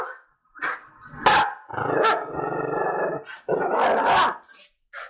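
Small fluffy dog barking and growling in play: a string of barks with a longer growl near the middle.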